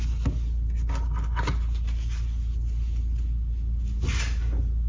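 Soft handling noises while icing cupcakes: a light knock about half a second in, brief scraping and rubbing, and a short rustle near the end, over a steady low hum.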